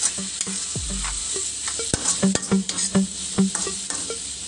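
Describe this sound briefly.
Onions, tomatoes and chillies sizzling in hot oil in a metal kadai while being stirred, with a steady hiss and frequent sharp clicks of the spatula scraping and knocking the pan.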